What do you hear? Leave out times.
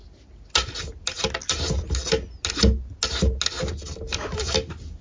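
Latex-gloved fingers handling two dried dog milk chews, rubbing and scraping against them.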